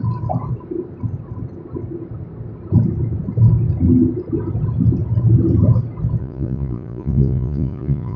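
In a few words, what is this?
car interior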